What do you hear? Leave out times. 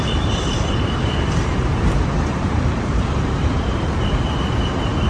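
Steady rushing ambience inside an Airbus A350 passenger cabin, the air-conditioning and ventilation running, with a faint high tone coming and going.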